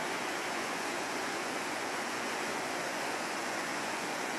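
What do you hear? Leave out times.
White water of a waterfall cascade pouring into a stream pool, a loud, steady rush of water close to the microphone.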